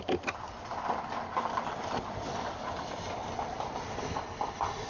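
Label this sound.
screwdriver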